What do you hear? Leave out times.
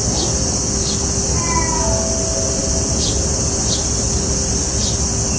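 Insects singing in a steady high, hissing drone.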